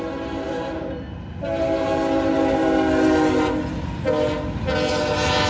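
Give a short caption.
BNSF freight locomotive's air horn blowing for the grade crossing.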